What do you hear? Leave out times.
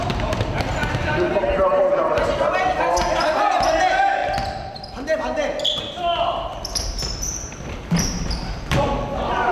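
Basketball game in a gym: players' voices calling out across the court over the thud of the ball being dribbled on the hardwood floor, all echoing in the hall.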